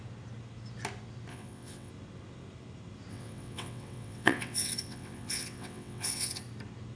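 Hand socket ratchet clicking in three short bursts in the second half, after a single sharp knock, as a bolt on a small engine is turned. A few light clicks of parts being handled come earlier.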